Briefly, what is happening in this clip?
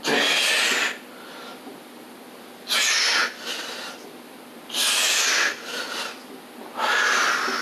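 A man breathing out hard with the effort of each repetition of a neck exercise.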